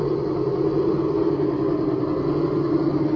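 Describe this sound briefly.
1:10-scale RGT EX86190 RC crawler's electric motor and gearbox whining as it drives, the pitch rising and falling with the throttle, over a steady noise of tyres on gravel.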